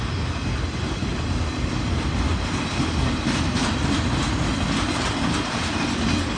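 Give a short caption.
Freight cars of a manifest train rolling past: a steady rumble of steel wheels on rail with clickety-clack over the rail joints.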